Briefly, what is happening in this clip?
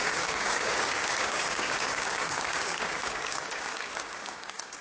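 Theatre audience applauding.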